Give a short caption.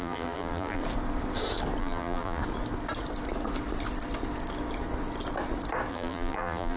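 Close-up eating sounds: zhajiangmian noodles being slurped and chewed, with chopsticks clicking against the skillet and dishes. There are a handful of louder slurps spread through, over a low steady hum.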